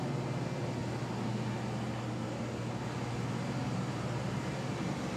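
Steady background hum with an even hiss, unchanging throughout; no distinct events.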